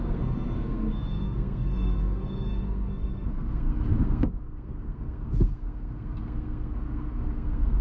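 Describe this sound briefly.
Mitsubishi Fuso Fighter truck's 6M60 diesel engine running, heard from inside the cab.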